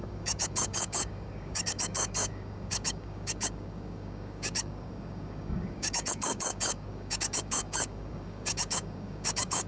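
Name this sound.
bird chicks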